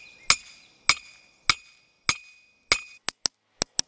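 An 8-pound sledgehammer pounding a metal greenhouse ground stake into the ground through a pounding block fitted in its top. Five sharp strikes come about every half second, each with a brief metallic ring, then quicker, lighter knocks near the end.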